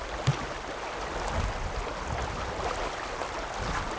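Shallow river water running steadily over stones, with one faint knock less than half a second in.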